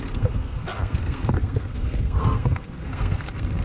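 A mountain bike descending a rocky dirt trail at speed: tyres rumbling over dirt and gravel, with frequent sharp clicks and rattles, under wind buffeting a chest-mounted camera's microphone.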